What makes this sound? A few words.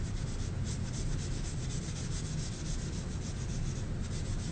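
chalk rubbing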